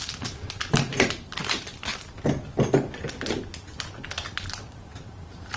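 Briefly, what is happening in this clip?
Scissors snipping away clear plastic wrapping from an action figure's boots.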